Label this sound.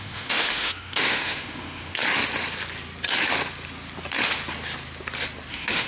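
sickle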